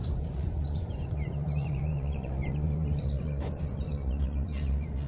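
Low rumble of wind and movement on a handheld phone's microphone. From about a second in, a small bird chirps in quick, repeated short notes.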